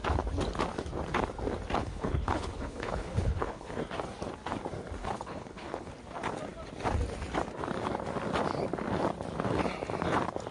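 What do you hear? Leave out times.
Footsteps crunching and squeaking in deep, fresh snow, one step after another at a steady walking pace.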